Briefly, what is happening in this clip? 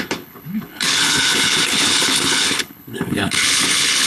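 DeWalt 18V cordless drill boring slowly through the head of a stainless-steel pop rivet, running in two spells with a short break between. Some clicking comes before the first spell, as the bit is set on the rivet.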